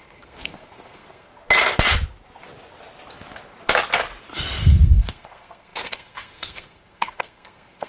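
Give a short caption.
Scattered sharp clicks, knocks and clatter of equipment being handled on a repair workbench.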